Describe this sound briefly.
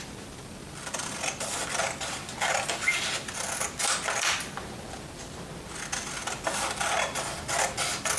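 Scissors cutting yellow construction paper into long strips: three runs of short snips, each ending with a louder, sharper snap.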